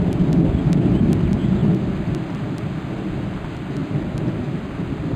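Thunder rumbling low and heavy, then dying down about two seconds in, over the steady hiss of rain.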